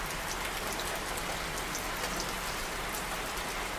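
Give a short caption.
Steady rain falling: an even hiss with scattered drop ticks throughout.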